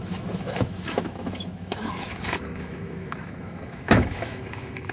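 Camera handling noise: clicks, rubbing and knocks, with one loud thump about four seconds in, over a steady low engine hum.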